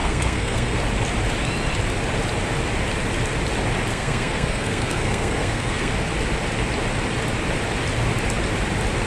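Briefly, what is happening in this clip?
Steady rain falling, an even hiss with a few faint ticks of single drops.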